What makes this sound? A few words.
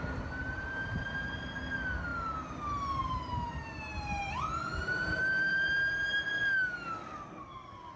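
siren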